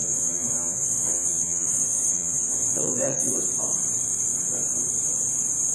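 Steady high-pitched hiss from an old home-video recording runs under everything, with a soft voice speaking briefly about three seconds in.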